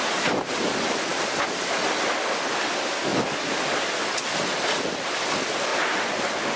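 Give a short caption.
Hurricane eyewall winds roaring and buffeting the microphone.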